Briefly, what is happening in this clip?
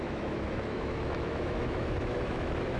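Onboard sound of a Sodi rental go-kart's engine at racing speed.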